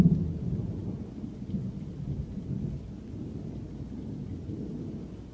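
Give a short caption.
Thunderstorm ambience: a low rumble of thunder over rain.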